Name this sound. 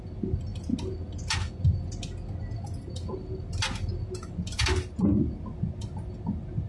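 machine cab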